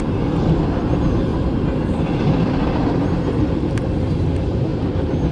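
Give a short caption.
Freight cars of a CSX mixed freight train rolling past at close range: a steady rumble of steel wheels on the rails that swells and eases a little, with a few sharp clicks in the later part. Heard from inside a stopped car.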